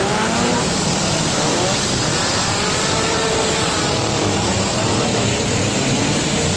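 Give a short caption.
Engines of several demolition derby cars racing on a dirt figure-8 track, many revving up and down at once, loud and continuous.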